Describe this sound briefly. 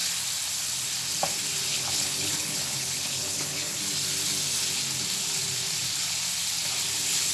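Thin strips of chicken breast sizzling steadily in very hot ghee in a non-stick wok, stirred and turned with a wooden spoon.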